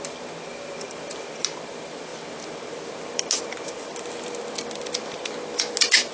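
Scattered small metallic clicks of long-nose pliers gripping and bending a small metal crimp cable terminal, with a louder cluster of clicks near the end, over a faint steady hum.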